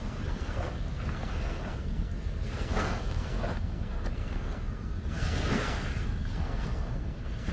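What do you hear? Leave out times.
Wind buffeting the microphone.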